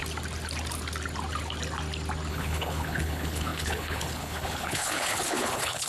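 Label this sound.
water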